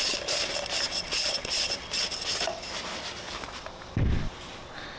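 Paper shop towel rubbing and wiping inside an oil filter housing cap, a scratchy, irregular rubbing, with a single dull thump about four seconds in.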